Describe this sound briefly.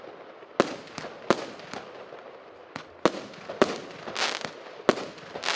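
A 25-shot, 1-inch consumer fireworks cake firing.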